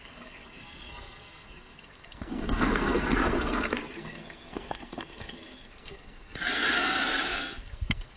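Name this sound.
scuba regulator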